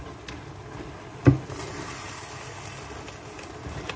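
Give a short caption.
A wooden spatula stirring and tossing pancit canton noodles in a frying pan: irregular knocks of the spatula against the pan.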